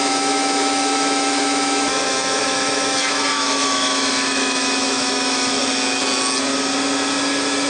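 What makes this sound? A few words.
wood planer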